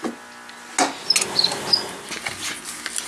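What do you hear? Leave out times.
Metal clamp and tool hardware knocking and clicking against a wooden drawer.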